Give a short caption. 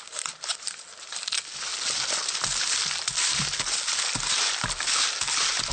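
Dense crackling and crunching of dry leaf litter and twigs, over a steady high hiss.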